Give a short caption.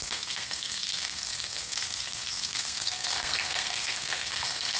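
Hot oil sizzling with a steady dense crackle around potato-stuffed snake gourd pieces shallow-frying in a pan.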